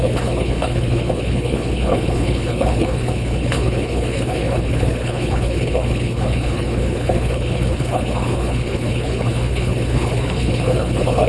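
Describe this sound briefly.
Steady low hum with faint scattered ticks.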